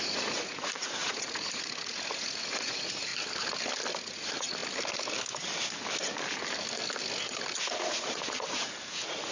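Mountain bike rolling fast down a dirt singletrack: tyres crunching over dirt, leaves and twigs, with frequent irregular clicks and rattles from the bike jolting over roots and bumps.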